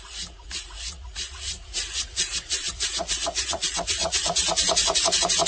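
Model single-cylinder horizontal mill engine running on compressed air, its exhaust puffing in a steady chuff. The chuffs start at about two or three a second and quicken to several a second from about halfway through as the engine speeds up from a slow crawl.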